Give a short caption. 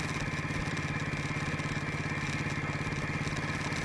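Motorcycle engine running steadily under way.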